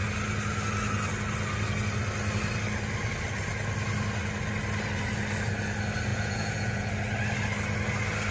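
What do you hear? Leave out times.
Electric drive motors and gearboxes of a radio-controlled construction model whining as it drives, the pitch wavering up and down with the throttle over a steady low hum.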